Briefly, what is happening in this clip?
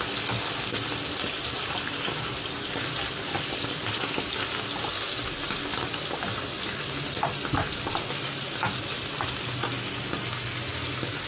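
Halved button mushrooms sizzling in hot oil in a nonstick frying pan. A steady crackling hiss runs throughout.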